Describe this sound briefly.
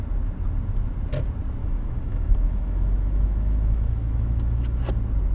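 Car driving slowly, heard from inside the cabin.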